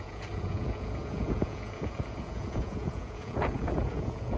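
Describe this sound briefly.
A John Deere 35G compact excavator's diesel engine running steadily under work as the machine pushes dirt back into a trench.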